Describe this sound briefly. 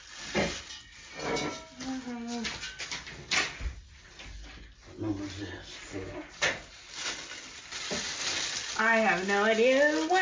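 Plastic wrapping crinkling and rustling as it is pulled off bed-frame pieces, with scattered clicks and knocks of handling.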